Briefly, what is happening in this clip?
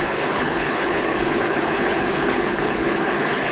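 Monarch 10EE lathe running steadily between single-point threading passes: an even mechanical hum with several steady whining tones.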